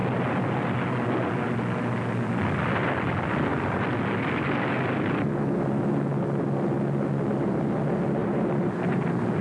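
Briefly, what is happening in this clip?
Piston-engined bomber aircraft droning over a dense roar.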